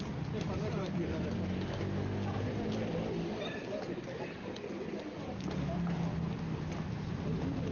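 Indistinct voices of people talking, with footsteps on stone stairs and floor in a pedestrian subway underpass.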